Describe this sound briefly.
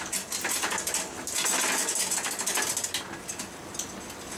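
Mountain bike drivetrain being worked by hand: the rear freewheel ratcheting and the chain and gears clicking as the cranks and rear wheel are turned, with scattered sharp clicks, ending in a run of evenly spaced ticks that slows down.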